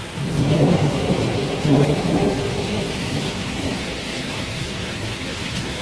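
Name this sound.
thunder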